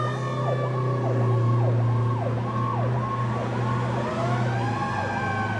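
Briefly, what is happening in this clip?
Several fire engine sirens sounding together and overlapping.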